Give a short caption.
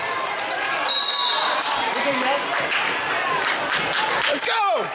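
A basketball dribbled and bouncing on a hardwood gym floor during live play, with sneakers squeaking and spectators and players shouting, all echoing in the gym.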